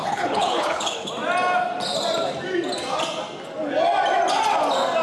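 Basketball game sounds in a large gym: the ball bouncing on a hardwood court, with voices of players and spectators calling out over the play.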